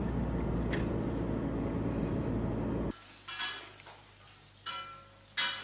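Street traffic noise, a steady low rumble of passing cars, which cuts off suddenly about three seconds in. A quiet room follows, with three short sharp sounds, the last the loudest.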